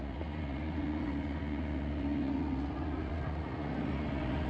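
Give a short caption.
Volvo 140 excavator's diesel engine running steadily, its pitch shifting slightly now and then as the machine works.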